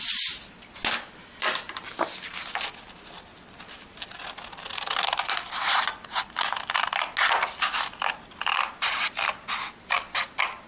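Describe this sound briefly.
Scissors cutting through cardstock: quick runs of crisp snips, stopping briefly a few times between runs.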